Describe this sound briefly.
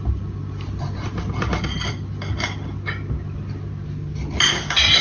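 Kitchen knife carving a roasted duck on a ceramic plate.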